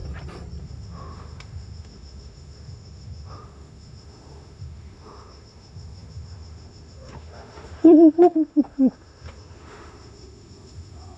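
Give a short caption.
Crickets chirring in a steady, high-pitched chorus.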